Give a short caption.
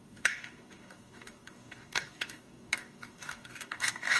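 Small plastic smart-plug housing parts and a precision screwdriver being handled.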